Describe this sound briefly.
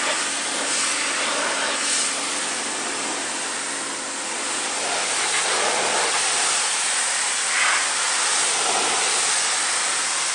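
Pressure washer jet spraying water onto a car's painted body panels: a steady hiss that flares and shifts as the nozzle moves over the bodywork. The washer's motor and pump give a steady hum underneath.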